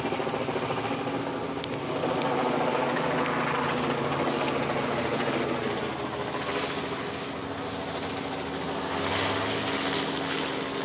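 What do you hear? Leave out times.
News helicopters flying overhead: a steady, rapid rotor chop over an engine drone.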